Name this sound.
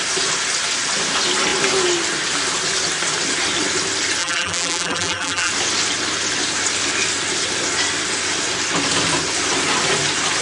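frying fish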